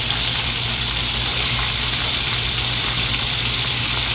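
Breaded catfish fillets deep-frying in hot oil in a wok: a steady sizzle.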